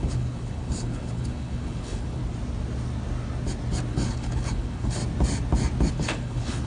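2B graphite pencil sketching on paper: faint light strokes, then a run of short, quick strokes in the second half.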